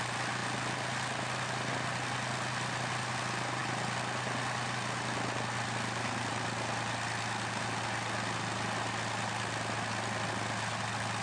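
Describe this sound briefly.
Rolls-Royce Merlin V12 engine of a de Havilland Mosquito running steadily on a ground run, a deep even drone that holds the same speed throughout.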